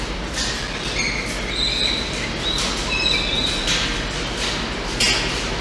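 Steady rain and wind noise on the wooden nest box, with several short, thin, high-pitched bird chirps between about one and three and a half seconds in.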